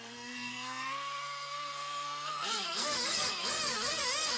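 Small nitro model engine with a tuned pipe running at high revs during break-in, still set rich. It holds a steady high whine, then about two and a half seconds in it jumps louder and higher, its pitch swinging up and down about twice a second.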